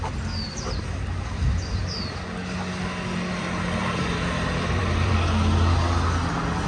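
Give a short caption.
Street traffic with a vehicle passing.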